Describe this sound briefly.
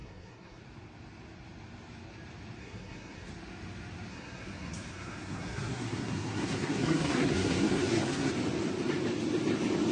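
Wheel-and-rail noise of a train running at speed, heard from the open walkway of a diesel locomotive.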